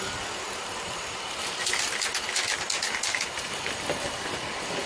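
Aerosol spray-paint can being shaken, its mixing ball rattling in a quick run of sharp clicks for about a second and a half midway, over a steady outdoor background hum.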